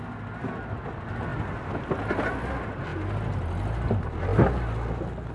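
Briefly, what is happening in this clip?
Subaru Legacy Outback's flat-four engine running steadily nearby.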